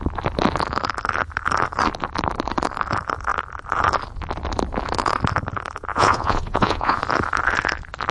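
Fast scratching and tapping right on an ASMR microphone: a dense stream of crisp clicks and rustling scrapes with no pauses.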